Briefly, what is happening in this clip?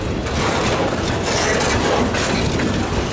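Freight train of autorack and boxcar cars rolling past: a steady, loud rolling noise with the wheels clicking over rail joints.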